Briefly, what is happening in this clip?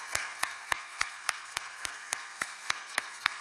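Audience applauding, with one clapper close by keeping up steady, quick, sharp claps.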